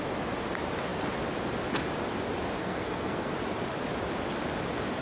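Steady rushing background noise, with two faint clicks about a half and one and a half seconds in as the motorcycle's pannier is handled.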